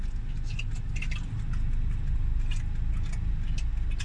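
Steady low rumble of a car heard from inside the cabin, with scattered light crinkles of a plastic food wrapper and chewing sounds.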